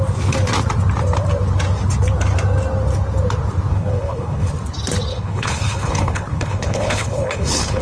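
A pigeon cooing in short, repeated, wavering phrases, with scattered sharp clicks and knocks over it.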